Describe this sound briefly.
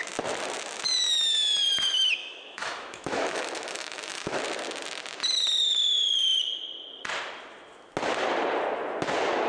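Svea Fireworks 'Wild Cats' firework battery firing shot after shot, with sharp launch pops and dense crackling from the bursting stars.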